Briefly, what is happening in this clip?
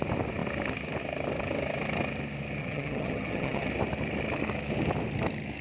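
Helicopter rotor and turbine engines running steadily as it hovers low, sets down on a grass field and stays on the ground with rotor turning.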